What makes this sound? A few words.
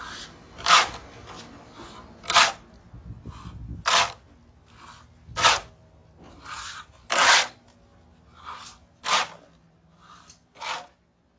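trowel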